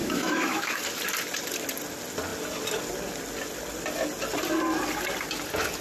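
Boiled country chicken pieces being ladled into a thick, wet masala gravy in an aluminium pot and stirred in: squelching and sloshing, louder about half a second in and again about four and a half seconds in.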